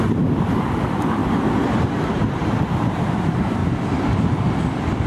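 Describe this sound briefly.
Steady city road traffic: cars and buses driving past on a multi-lane road.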